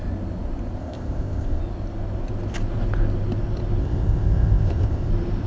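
Steady low running hum of the vehicle, growing a little louder about halfway through, with a few faint clicks from test probes and the connector being handled.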